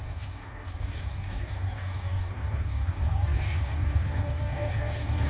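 Low rumble of an approaching diesel-hauled freight train, growing steadily louder, with faint bird chirps. A faint steady tone comes in near the end.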